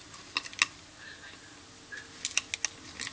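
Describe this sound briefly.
Light, irregular metallic clicks and ticks, some in quick clusters, from a broken pin lock on a hinge as its knob and pin are turned by hand. The lock turns freely instead of catching.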